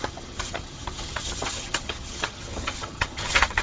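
A large rolled-up paper poster being handled and unrolled, giving irregular rustling and crackling.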